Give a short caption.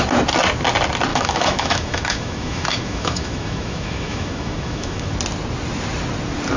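Small metal screws and a screwdriver clicking and tapping against a laptop's plastic bottom case and a metal parts tray, in several short bursts of clicks with pauses between.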